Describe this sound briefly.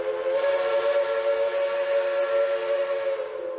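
Heisler steam locomotive's chime whistle sounding a steady chord in long blasts.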